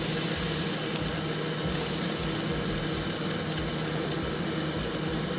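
Marinated flanken-cut short ribs sizzling on the hot plate of a Philips smokeless indoor grill as they are lifted off with tongs: a steady hiss with a low steady hum underneath.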